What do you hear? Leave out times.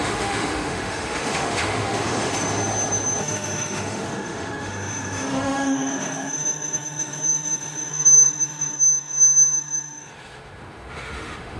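Freight cars (covered hoppers, tank cars and slatted open-top cars) rolling past, with steady wheel-on-rail rumble and clatter.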